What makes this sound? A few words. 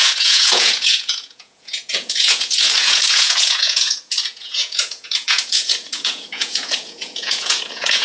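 plastic bag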